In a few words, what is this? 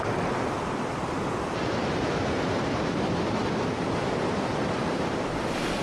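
river rapids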